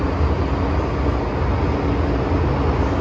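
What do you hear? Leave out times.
Inside an MTR M-train carriage (Metro-Cammell electric multiple unit) under way: a loud, steady rumble of the wheels on the rails and the running gear, with a faint high whine now and then.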